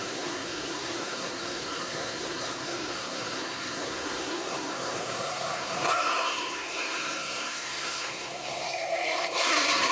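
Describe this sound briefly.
CNC machine cutting metal: a steady, multi-tone spindle whine over a noisy cutting sound.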